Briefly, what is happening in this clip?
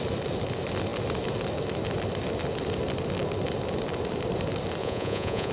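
Stick (SMAW) welding arc crackling steadily and without a break as the electrode is dragged along a lap joint.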